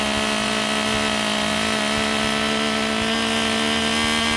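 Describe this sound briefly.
Husqvarna professional chainsaw's two-stroke engine held at wide-open throttle while its AutoTune adjusts the fuel-air mixture, searching for its best running RPM. The note is high and steady.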